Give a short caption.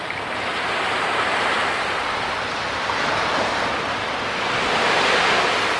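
Small waves breaking and washing up a sandy beach.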